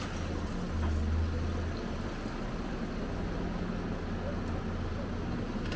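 Hyundai 290LC-9 crawler excavator's diesel engine running under load with a steady low drone as it lifts and swings a bucket of demolition rubble. The drone swells briefly about a second in, with a few faint knocks of debris.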